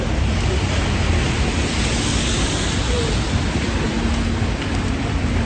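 Wet city street in winter rain: a steady hiss of rain and wet traffic over a low rumble, swelling slightly in the middle.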